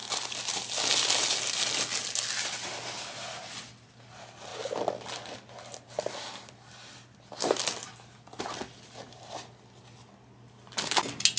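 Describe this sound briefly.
Clear plastic wrapping crinkling and tearing as it is handled and pulled off packaged art supplies. The rustling comes irregularly, with a couple of short pauses.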